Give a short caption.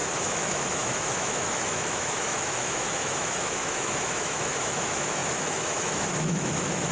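Heavy rain pouring down steadily.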